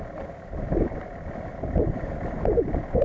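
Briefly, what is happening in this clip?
Wind buffeting the microphone: an uneven low rumble that swells and dips in gusts.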